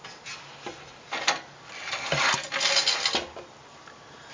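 Metal parts and hand tools being handled, a run of short clinks and knocks that is busiest from about two to three and a half seconds in.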